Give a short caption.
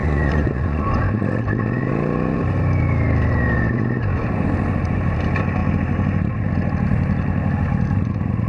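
Kawasaki Vulcan VN800 V-twin motorcycle engine running while riding in traffic, its pitch rising and falling repeatedly as the rider accelerates and eases off.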